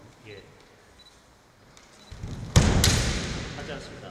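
A kendo attack on a wooden floor: about three-quarters of the way in, two sharp cracks of bamboo shinai striking, a quarter-second apart, together with a thud of the stamping front foot. Loud shouts (kiai) go on after the strikes and fade toward the end. The rest is a quiet hall.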